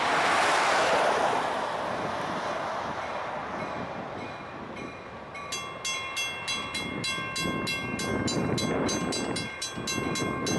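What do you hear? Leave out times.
Yorkrail diesel locomotive sounding its air horn in the grade-crossing signal, two long blasts, a short and a final long.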